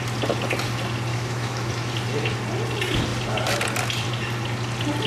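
Countertop ice maker running with a steady hum and a watery hiss. Near the end, ice cubes clink as a hand picks them out of the basket.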